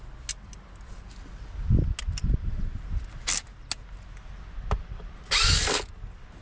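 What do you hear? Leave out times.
Cordless DeWalt power tool run in short bursts on the bolts of the engine's timing-belt cover.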